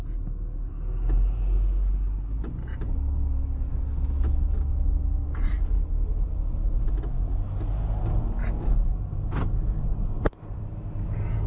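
Road noise inside a moving car's cabin: a steady low rumble of tyres and engine, with a faint engine hum drifting in pitch and a few sharp clicks or rattles. The loudness briefly drops out about a second before the end.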